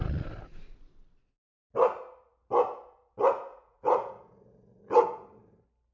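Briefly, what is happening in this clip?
A flock of feral rock pigeons cooing, with wing flapping. After a break, a tiger gives a series of deep roars and growls.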